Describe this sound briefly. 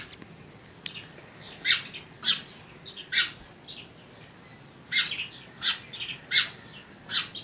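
Birds chirping.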